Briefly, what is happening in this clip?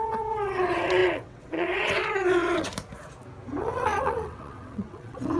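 Orange tabby kitten growling with a fluffy toy clamped in its mouth: four long, wavering growl-yowls, the first two longest and the last two shorter. It is a possessive growl, guarding the toy it won't let go of.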